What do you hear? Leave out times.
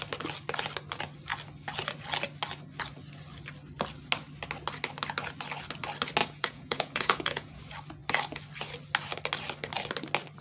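A metal spatula stirring thick lotion in a plastic bowl: dense, irregular scraping clicks.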